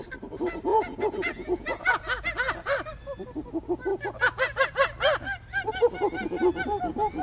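Monkey-like chattering calls, a fast, unbroken run of short hooting calls that rise and fall in pitch. It starts suddenly, with a louder, higher stretch about four and a half seconds in.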